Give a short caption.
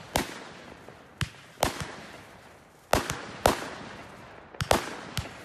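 Fireworks exploding: a rapid, irregular string of some thirty sharp bangs, each trailing off in echo.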